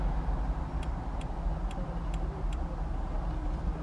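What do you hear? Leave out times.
Steady low vehicle rumble.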